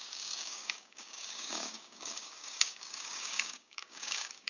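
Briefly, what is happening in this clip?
LEGO Technic 42095 remote-controlled stunt racer driving and turning on its tracks: its electric motors whir, and the tracks and plastic parts clatter.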